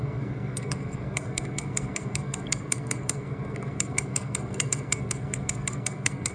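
Metal spoon clinking rapidly against a ceramic bowl while stirring steak drippings into an olive-oil and lemon dressing, about five clinks a second starting about half a second in. A steady low hum runs underneath.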